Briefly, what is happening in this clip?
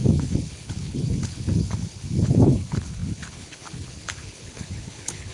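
Footsteps on a dry dirt hiking trail, walking downhill, with irregular low rumbling gusts on the microphone.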